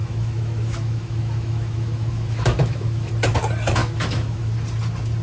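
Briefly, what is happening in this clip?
A steady low machine hum runs throughout, with scattered clinks and knocks of stainless steel bowls as sauce-coated noodles are lifted out of a large mixing bowl and portioned into small bowls.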